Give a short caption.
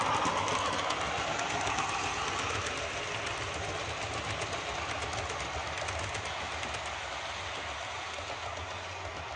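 Model trains running on a model railway layout: a steady whir of small electric motors and wheels rattling over the track.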